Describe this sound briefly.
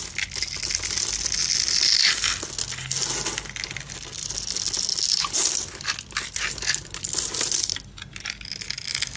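Utility knife blade cutting into a hard, dry, cracked bar of brown soap in a criss-cross pattern, a dense run of sharp crackling cuts as shavings and small cubes break off. The cutting comes in bursts with short pauses between them.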